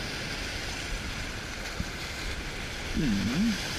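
Waves washing and breaking over a rocky shore, a steady hiss of surf. About three seconds in a voice makes a short wavering hum.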